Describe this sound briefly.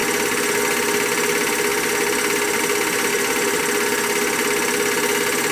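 Film projector running: a steady, unchanging mechanical hum with one constant tone and a hiss above it.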